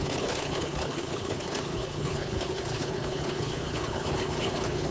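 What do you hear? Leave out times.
Motorcycle engine running while being ridden, its revs rising and falling.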